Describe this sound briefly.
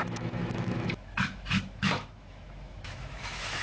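Kitchen handling sounds: knocks and the rustling of a plastic bag.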